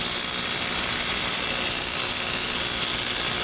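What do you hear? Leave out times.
TIG welding arc burning continuously, a loud, steady hiss and buzz with a constant underlying hum.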